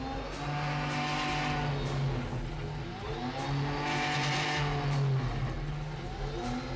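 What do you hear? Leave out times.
Race car engine being revved hard, its pitch climbing and dropping back several times.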